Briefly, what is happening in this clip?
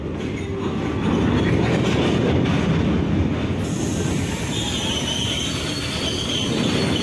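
Goods train of open box wagons rolling past, a steady rumble with a running clickety-clack of wheels over rail joints.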